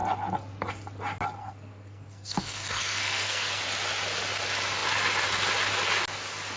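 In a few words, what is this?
frying food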